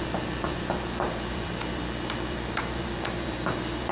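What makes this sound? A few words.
clicks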